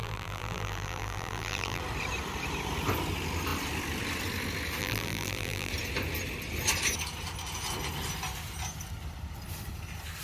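Combine harvester's diesel engine and threshing gear running steadily while cutting wheat, with a couple of brief clatters.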